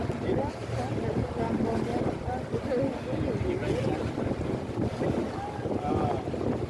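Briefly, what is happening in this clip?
A boat running on open water, with wind buffeting the microphone and a jumble of voices throughout.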